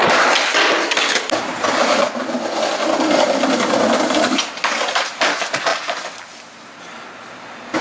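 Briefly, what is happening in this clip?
Skateboard wheels rolling on concrete, broken by sharp clacks and slaps of the board hitting the ground, over several cut-together attempts at a trick.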